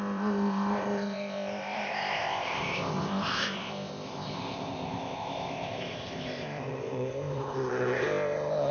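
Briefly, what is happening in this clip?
Several cars driven hard past on the Nürburgring Nordschleife, their engines overlapping with tyre and road noise.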